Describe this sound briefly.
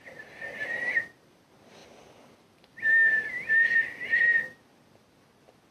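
A person whistling two short phrases.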